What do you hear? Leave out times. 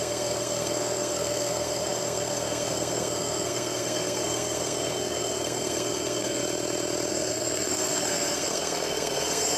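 Caterpillar C4.4 four-cylinder diesel engine running steadily on a stand, with a high whine over the engine note.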